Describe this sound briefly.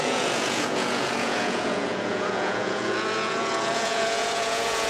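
A pack of dirt-track stock cars racing, several engines running hard together. Their notes rise and fall as the cars pass through the turns and down the straights.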